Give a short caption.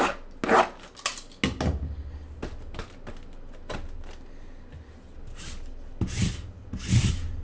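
Cardboard boxes being handled, slid and stacked on a table.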